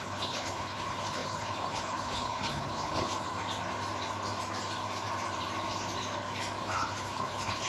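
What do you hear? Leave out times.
Koi tank's aquarium pump and filter running: a steady low hum with bubbling, trickling water and small crackles over it.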